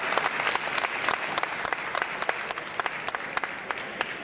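Spectators applauding the end of a table tennis rally, the clapping dying away over a few seconds, with sharp clicks scattered through.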